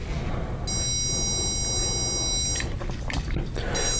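Small piezo buzzer driven by an Arduino sounding a steady, high-pitched alarm tone, triggered by a PIR motion sensor detecting movement. The tone comes in about a second in, cuts off a little before three seconds, and starts again at the end.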